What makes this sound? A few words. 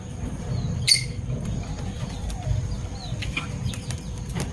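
lovebird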